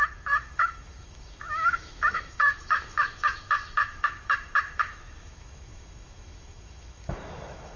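A wild turkey yelping: a run of short, evenly spaced notes, about four, then after a short pause about a dozen more. A single dull thump follows near the end.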